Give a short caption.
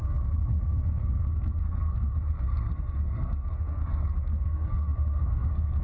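Wind buffeting a GoPro microphone on a moving bicycle: a loud, steady low rumble with a faint steady whine over it.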